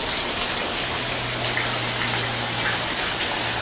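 Steady rain, with rainwater pouring off the roof edge and splashing into a plastic bucket and basin on a wet tiled floor.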